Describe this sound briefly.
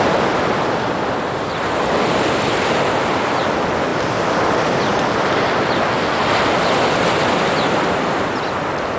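Sea waves washing onto the beach.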